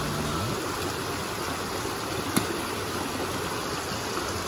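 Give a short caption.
Small, fast woodland stream running over rocks, a steady rush of water.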